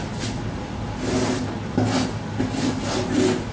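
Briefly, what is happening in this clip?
Chalk on a blackboard drawing a diagram: irregular short taps and scraping strokes.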